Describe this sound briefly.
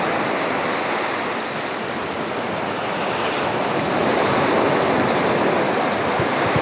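Ocean surf breaking on a sandy beach.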